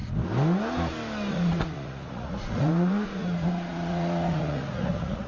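Car engine blipped twice from idle: a short rev that rises and falls back, then a second rev held high for a couple of seconds before dropping. A single sharp click sounds a little under two seconds in.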